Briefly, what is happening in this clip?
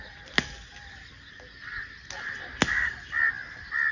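Sharp snaps and rustling of a flowering desert shrub's twigs as its flowers are plucked by hand, about five distinct snaps spread through the clip. Birds call in the background throughout.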